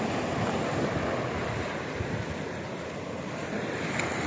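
Small waves breaking and washing up a sandy beach, a steady surf, with wind buffeting the microphone.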